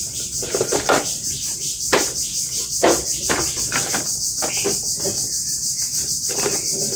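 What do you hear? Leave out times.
Sharp plastic clicks and knocks as plastic toy guns and a toy jeep are handled.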